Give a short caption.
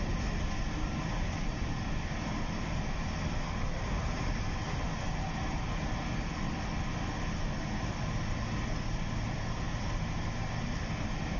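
Steady engine and road-tyre noise heard from inside the cabin of a large vehicle driving through a road tunnel. It is a constant low rumble that holds even throughout.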